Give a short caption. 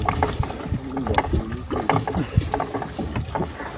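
Fishing net being hauled by hand over the side of a wooden outrigger boat: irregular clicks and knocks as the net and its weighted line come aboard over the gunwale.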